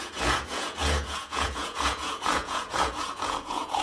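Fine-toothed hand saw cutting through an old wooden hammer handle flush against the steel head, in steady back-and-forth strokes of about three a second. The sawing stops suddenly at the end as the cut goes through.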